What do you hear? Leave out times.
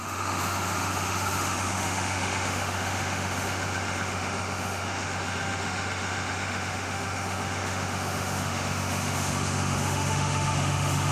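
1991 Dodge W250's intercooled Cummins 5.9-litre inline-six turbo diesel idling steadily, heard through a 5-inch straight exhaust stack.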